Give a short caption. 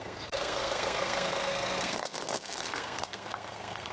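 A car's engine running at idle while its tyre rolls over plastic toys, cracking and crunching them.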